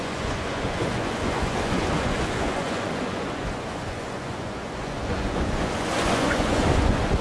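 Ocean surf breaking and washing over the reef, with strong gusty wind buffeting the microphone; it grows louder about six seconds in.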